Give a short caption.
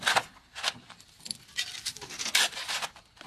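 Steel shovel scraping into dry, stony soil and dirt and pebbles spilling off the blade, in irregular strokes with short pauses between.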